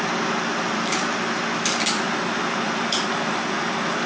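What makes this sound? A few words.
water splashing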